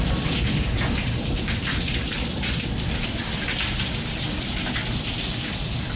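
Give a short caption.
Light rain pattering steadily on the boat's cover.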